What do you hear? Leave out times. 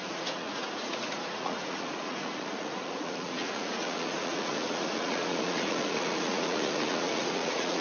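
Automated letter-sorting machine running: a steady mechanical rush with fast clicking as letters feed through and stack in its bins.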